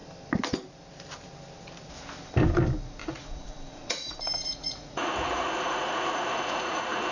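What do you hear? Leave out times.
Kitchen handling sounds: scattered taps and knocks of bread and a sauce bottle on a cutting board.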